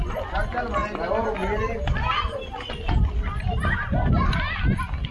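Several voices of children and adults talking and calling out over one another, some of them high children's voices, with low rumbling on the microphone underneath.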